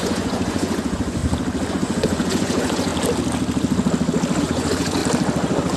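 A small boat engine running steadily with an even, rapid putter.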